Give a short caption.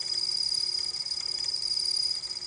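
Milling machine spindle running.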